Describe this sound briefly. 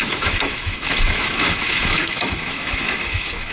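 A flat-bottomed jon boat knocking and scraping as it is handled on a bank of dry leaves, with footsteps crunching through the leaf litter. There are several sharp knocks.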